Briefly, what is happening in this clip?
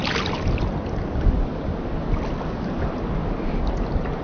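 Shallow reef water sloshing, with low wind rumble on the microphone and several short splashes from a hooked moi thrashing at the surface as it is landed by hand.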